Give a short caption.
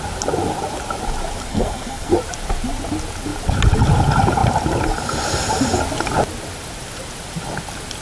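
A scuba diver breathing through a regulator underwater, heard close to the camera.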